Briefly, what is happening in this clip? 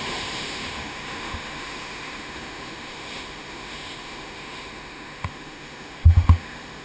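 Whitewater rushing and splashing around a kayak as it runs a rapid, a steady hiss of moving water. A few sharp knocks break through it.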